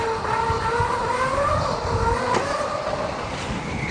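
Solar Eclipse 2.0 electric dirt bike's motor whining under way, the whine climbing slowly in pitch as the bike gathers speed, over a low rumble of wind and road noise. A sharp knock comes about two and a half seconds in, and near the end a higher whine sets in and slides down in pitch.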